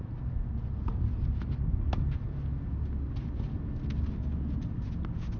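Footsteps and shoe scuffs on a hard tennis court, with a few sharp taps, the loudest about one and a half seconds in, over a steady low rumble.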